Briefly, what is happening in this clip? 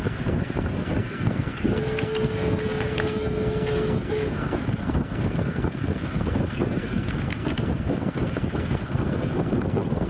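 Miniature live-steam locomotive, a 7¼ inch gauge model of a GWR 38xx 2-8-0, running with its train, a loud steady rumble of wheels on the track.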